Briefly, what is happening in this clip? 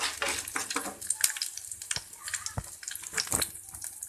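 Mustard seeds, dals and dried red chillies crackling and sizzling in hot oil in a steel pan, stirred with a wooden spatula.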